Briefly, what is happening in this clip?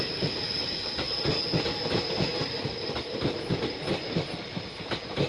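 Wheels of a passing Indian Railways express's passenger coaches running close alongside, clacking over the rail joints in repeated groups.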